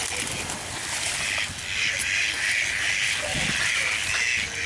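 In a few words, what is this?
duck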